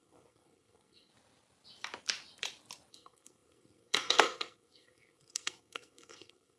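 Makeup containers and packaging being handled: small clicks and rustles, with one louder half-second rustle a little past the middle.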